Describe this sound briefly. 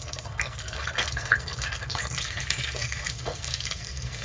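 Raw chicken pieces scraped with a spatula from a bowl into a glass pot with a little oil: soft wet sliding and scraping with a few light taps.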